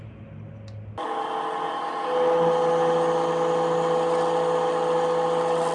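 Drill press running with its bit boring into the end grain of a square wooden blank: a steady machine sound that starts abruptly about a second in and grows louder as the bit cuts, easing off near the end.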